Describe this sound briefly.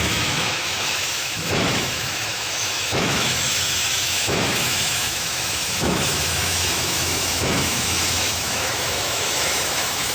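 Oxy-fuel cutting torch hissing steadily as it burns through a steel truck chassis rail.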